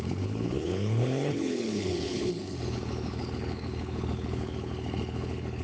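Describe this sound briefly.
Steady, loud mechanical hum of a running motor, with a high whine that slowly falls in pitch and levels off.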